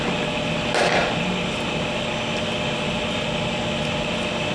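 Steady mechanical hum of room noise, with a single sharp clink of a metal spoon against the plate about half a second in.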